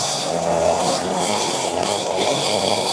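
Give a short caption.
Several 1/5-scale RC cars' small two-stroke petrol engines buzzing as they race, their pitch rising and falling over and over with the throttle, the engines overlapping.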